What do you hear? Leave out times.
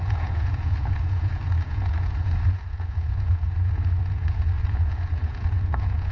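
Steady low rumble of a car driving on a wet road, heard from inside the cabin, with the hiss of the tyres on wet pavement.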